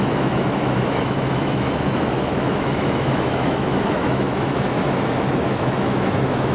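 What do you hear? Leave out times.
New York City Subway 6 train running through the station on the curved local track without stopping. Its wheels squeal in thin, high, on-and-off whines over a steady rumble of the cars.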